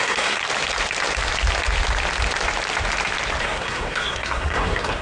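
Crowd applauding, the clapping thinning out and growing quieter over the few seconds.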